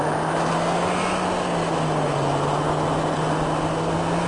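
Distant rally car's engine running hard on an ice track, a steady drone whose pitch steps up and down a few times as it changes revs.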